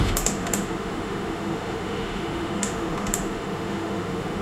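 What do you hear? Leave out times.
Computer keyboard keys and mouse buttons clicking in scattered single presses, over a steady low hum.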